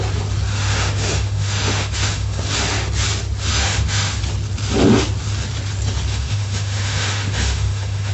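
A soaked sponge squeezed and kneaded in soapy water with gloved hands: a quick run of wet squelches, about three a second, a louder squelch about four and a half seconds in, then softer squeezing.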